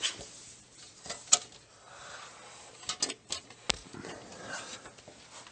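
Scattered knocks, clicks and scrapes of a steel forming die being slid and shifted by hand on a rubber pad press's steel bolster, with a sharp knock about a second in.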